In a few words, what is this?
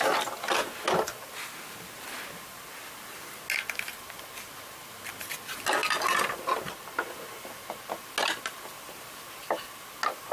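plastic toy parts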